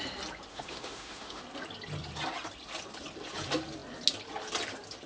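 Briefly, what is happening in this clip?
Wet paper pulp made from soaked cardboard and cement sacks, scooped by hand out of a concrete mixer drum and dropped into a briquette press mould.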